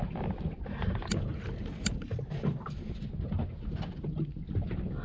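Speedboat at sea: wind buffeting the microphone over boat and water noise, with a few sharp clicks.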